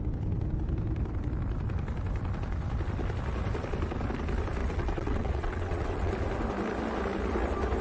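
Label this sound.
helicopter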